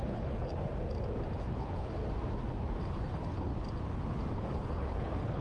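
Steady wind buffeting the microphone and water rushing past a moving pontoon boat, at an even, loud level throughout.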